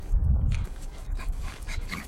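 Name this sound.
dog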